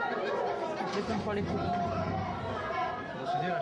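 Several boys' voices talking over each other in a continuous, unintelligible chatter.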